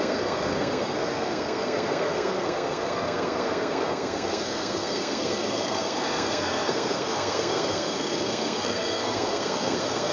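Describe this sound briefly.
Steady whirring of small motors and gears running.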